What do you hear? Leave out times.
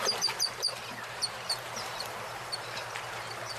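Birds calling.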